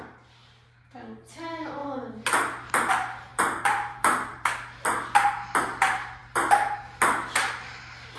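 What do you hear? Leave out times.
Table tennis rally.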